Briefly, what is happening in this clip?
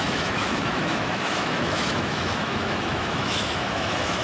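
Empty open coal wagons rolling slowly past on a shunting move, a steady rumble of wheels on rail with irregular clicks and clanks over the rail joints.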